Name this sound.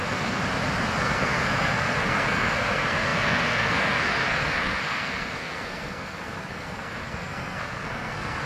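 ocean waves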